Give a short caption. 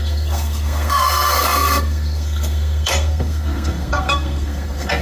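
Hand tools and metal parts being handled.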